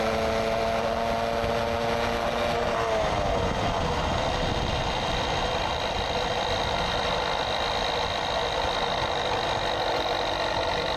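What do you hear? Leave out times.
Small motorized-bicycle engine running under way.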